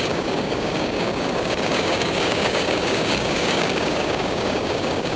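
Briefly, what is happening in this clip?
Wind rushing over a helmet camera's microphone while a BMW F800GS motorcycle is ridden at road speed, with the bike's running and road noise underneath. Steady throughout.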